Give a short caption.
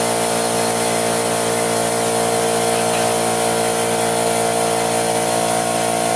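Air compressor motor running steadily while a garden tractor tire is topped up with air after its liquid ballast fill.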